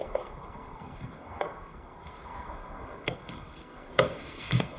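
Light scattered clicks and rubbing of a rubber fuel line being worked onto a fitting on a chainsaw's body, with a few sharper knocks in the last second and a half.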